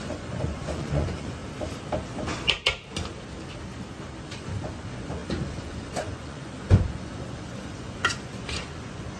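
Metal ladle scooping fried rice from a wok and pressing it into shape on a ceramic plate: soft scrapes and scattered clinks of metal on wok and plate, with a heavier knock about six and a half seconds in, over a steady background noise.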